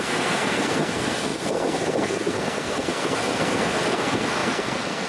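Storm surf on the Black Sea: waves breaking and washing up a pebble beach, a loud, steady rush of white water.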